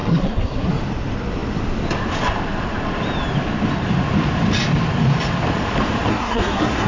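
Intermodal container train's rumble and wheel clatter, passing at a distance. From about one and a half seconds in come scattered sharp knocks, bunching near the end as cars' tyres bump over the grade-crossing rails.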